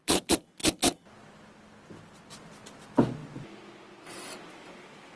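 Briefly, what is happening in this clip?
Cordless drill/driver driving a bolt through a metal pipe strap into a board.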